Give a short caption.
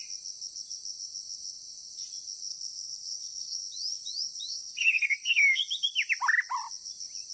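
Steady, pulsing drone of forest insects throughout.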